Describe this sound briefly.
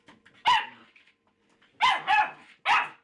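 A puppy barking over and over at its empty food bowl.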